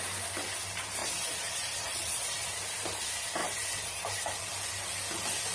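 Onions and tomatoes sizzling as they fry in ghee and oil in a deep pan, stirred with a spatula that scrapes against the pan several times.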